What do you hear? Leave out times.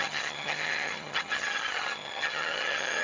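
Electric drive motor and gears of an RC monster truck whining as it drives.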